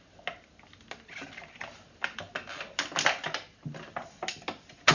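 Thin clear plastic packaging crackling and clicking as a butterfly stepping stone is pried out of its blister tray, in irregular crackles that are thickest about three seconds in, with one sharp snap near the end.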